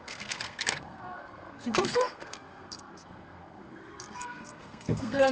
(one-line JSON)
{"title": "Salle d'étude, Segpa, collège de Saint-Estève, Pyrénées-Orientales, France - Vente des pains au chocolat à la récréation", "date": "2011-03-17 15:11:00", "description": "Preneuse de son : Justine", "latitude": "42.71", "longitude": "2.84", "altitude": "46", "timezone": "Europe/Paris"}